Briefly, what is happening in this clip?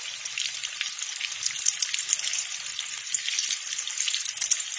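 A battered slice deep-frying in hot oil: a steady, dense crackle of popping, bubbling oil.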